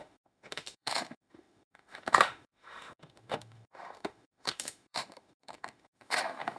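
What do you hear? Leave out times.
Busy handling clatter of food being put away: a string of short clicks and knocks from plastic containers and bins being set down and handled, with plastic packaging crinkling and tearing between them.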